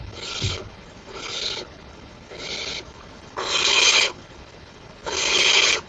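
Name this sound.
barn owl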